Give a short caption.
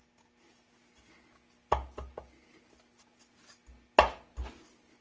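Sharp metallic clinks and knocks of parts and hand tools being handled while the front cover is fitted onto a 6-71 Roots blower.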